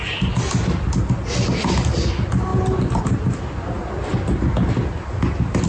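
Typing on an HP ProBook laptop keyboard: a quick, irregular run of key clicks.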